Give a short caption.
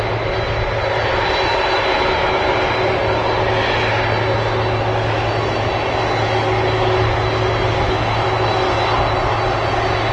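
Airliner jet engines running close by.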